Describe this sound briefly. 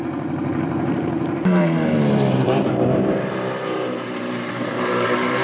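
Car engine idling at a steady pitch.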